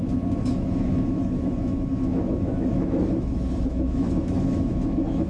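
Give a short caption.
Inside a Stadler FLIRT electric multiple unit (SŽ class 510) running at steady speed.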